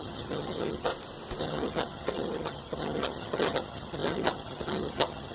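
An old plastic credit card scraping acrylic paint across sock fabric stretched over a photo frame, in short, repeated strokes about two a second.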